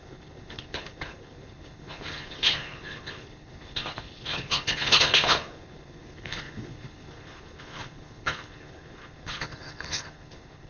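Light clinks, scrapes and rustles of sheet-metal drywall profiles and hand tools being handled, in several short separate bouts.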